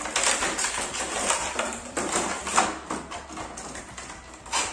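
Thin clear plastic packaging tray crackling and clicking as a small plastic toy vehicle is pried out of it, in a dense run of irregular crackles and snaps.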